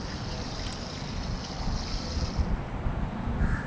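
Granulated sugar pouring from a bowl into a pot of water and carrots: a soft steady hiss that stops about two and a half seconds in, over a low background rumble.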